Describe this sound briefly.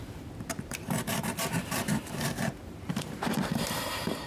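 A blade cutting through the packing tape on a cardboard box, with uneven scraping and scratching broken by short sharp clicks.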